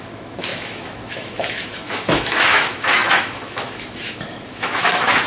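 Rustling of paper sheets being handled, in several short bursts, with a light knock about two seconds in.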